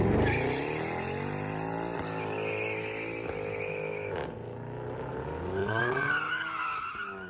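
A car engine revving hard, its pitch climbing at the start, with tyres squealing loudly in a hard launch or burnout; the squeal drops away about four and a half seconds in, then returns with a wavering pitch near the end.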